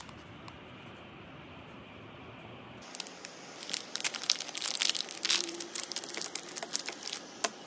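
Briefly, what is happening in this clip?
Clear plastic packaging bag crinkling as it is opened by hand and a braided charging cable is drawn out.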